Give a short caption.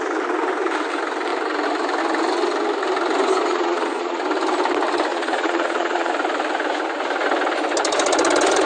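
Mahindra tractor's diesel engine chugging steadily as it hauls a fully loaded trolley through mud.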